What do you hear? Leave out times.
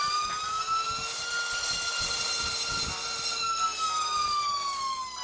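Diatone TOKA 2207.5 2650KV brushless motor spinning a 5-inch Gemfan Hurricane three-blade prop on a thrust stand through a throttle ramp.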